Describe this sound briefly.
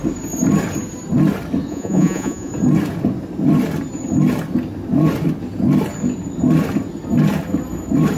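Electrolux Ecológica LEC 12 top-loading washing machine in its wash-agitation stage: the central agitator swings back and forth, churning clothes through the water.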